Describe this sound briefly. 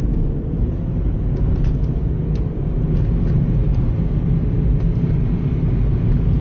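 A car being driven at low speed through town streets: a steady low rumble of engine and tyres on the road.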